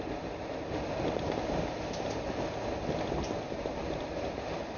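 Land Rover Defender driving along a wet, puddled lane, heard from inside the cab: a steady rumble of engine and road noise with tyres on wet tarmac. A few short sharp clicks about halfway through.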